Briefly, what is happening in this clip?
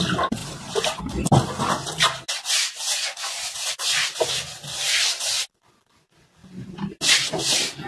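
Long-handled brush scrubbing the wet concrete floor and walls of a drained fish pond.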